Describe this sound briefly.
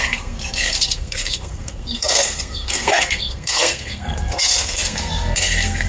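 Metal spoon stirring and scraping dried cacao seeds in a metal pan, the beans rattling against the pan in a string of short, irregular strokes as they are dry-roasted.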